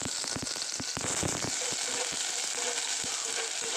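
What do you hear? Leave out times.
Sliced shallots sizzling in hot coconut oil in a pan, stirred with a spatula.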